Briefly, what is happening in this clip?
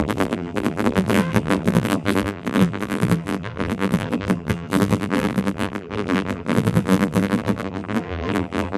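Aerial fireworks display.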